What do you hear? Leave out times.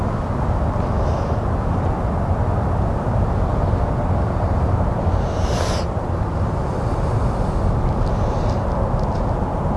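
Steady, fairly loud low outdoor rumble throughout.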